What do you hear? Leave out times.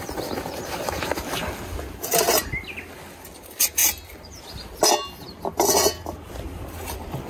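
Small metal camp stove parts clinking and knocking as they are handled and fitted together with gloved hands, in scattered sharp taps.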